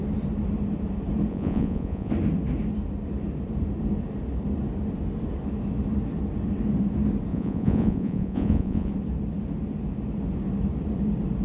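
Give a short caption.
Interior of an 81-726.1 "Baltiets" metro car running at speed through the tunnel: a steady rumble of wheels on rails and running gear with a constant low hum, and occasional light clicks.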